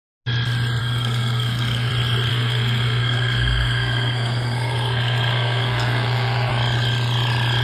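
Electric livestock clippers running steadily as they shave a cow's hair coat, with a constant low motor hum that starts just under half a second in.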